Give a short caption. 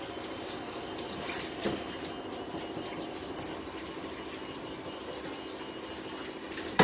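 Linguine with lobster in tomato sauce simmering and bubbling in a steel pan, with a few sharp pops of the thick sauce.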